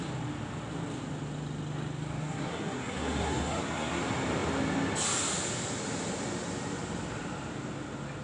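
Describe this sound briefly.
Steady background rumble of vehicle engines and traffic.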